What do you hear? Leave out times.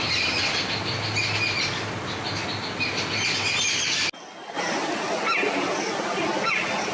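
Jungle babblers chattering: many short, high calls over a steady background noise.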